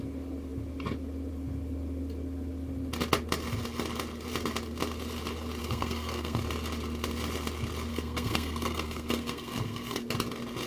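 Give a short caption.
Electric arc welding on metal bumper pieces.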